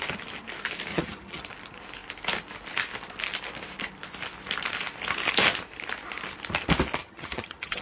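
Plastic security mailer bag crinkling and rustling irregularly as it is handled and opened by hand.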